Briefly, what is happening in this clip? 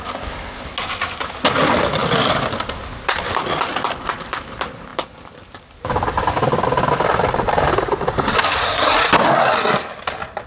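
Skateboard wheels rolling on concrete and asphalt, with many sharp pops and clacks from the board's tail and from landings during flatground tricks.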